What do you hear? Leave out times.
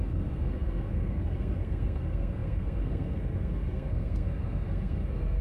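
Union Pacific manifest freight train rolling past, the cars making a steady low rumble.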